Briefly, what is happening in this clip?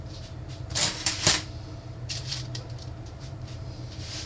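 Small metal rib hangers clinking and rattling as they are picked up and hooked through racks of ribs in aluminium foil pans, in scattered irregular clicks with a few longer rustles. A steady low hum runs underneath.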